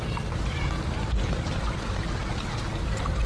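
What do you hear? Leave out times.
A metal spoon and chopsticks clinking and scraping against a metal serving tray while a minced meat salad is tossed, giving a dozen or so sharp, irregular clicks. A steady low rumble runs underneath.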